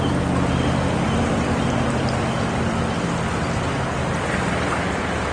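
Steady rushing noise of a flowing creek, even and unbroken.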